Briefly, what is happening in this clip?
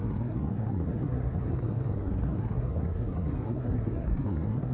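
Light aircraft's piston engine and propeller in steady cruise, a constant low drone mixed with the rush of airflow past a camera mounted outside under the wing.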